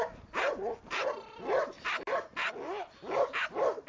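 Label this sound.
dog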